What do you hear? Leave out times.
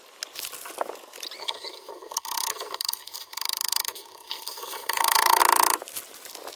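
Hand saw cutting wood in short, quick strokes.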